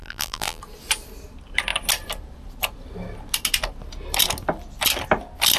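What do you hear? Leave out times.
Socket ratchet clicking as it spins the gearbox sprocket's retaining nut down onto the tab washer, only snugged and not yet tightened.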